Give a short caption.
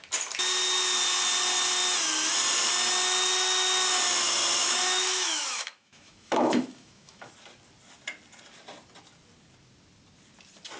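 Cordless drill pre-drilling a pilot hole in particleboard so the board does not split.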